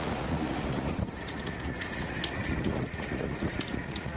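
Fishing boat's engine running with a steady low rumble. A faint steady whine comes in about one and a half seconds in, along with scattered light ticks.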